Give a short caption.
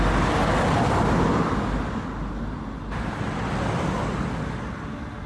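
Road traffic.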